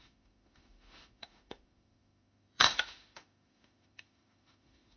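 A single suppressed shot from a Smith & Wesson M&P 15-22 rifle firing subsonic .22 LR through an Advanced Armament Corp Prodigy suppressor: one short, sharp report about two and a half seconds in, followed by a lighter click. The sound meter peaks at 77.3 dB for the shot, against 88 dB for the same subsonic ammunition unsuppressed.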